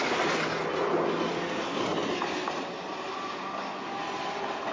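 Tosaden 600-series streetcar running close past on its rails and pulling away, with wheel-on-rail noise and a low motor hum. The sound eases off from about three seconds in as the car moves off.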